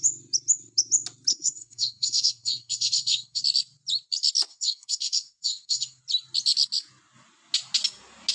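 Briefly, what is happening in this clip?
Long-tailed shrike (pentet) singing. It starts with a string of short, evenly spaced notes, moves into a fast, dense chattering warble.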